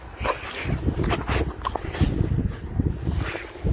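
Soft, scattered rustles and thumps of footsteps on grass as a person and a young puppy walk across a lawn, with a few brief clicks.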